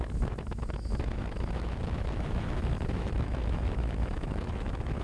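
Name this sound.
drone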